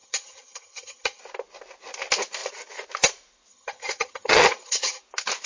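A serrated knife cutting, giving irregular rasping strokes and clicks. Two louder strokes come about four seconds in and again shortly before the end.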